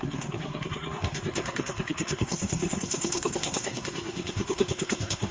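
Tractor engine running at low revs with a fast, even chugging beat.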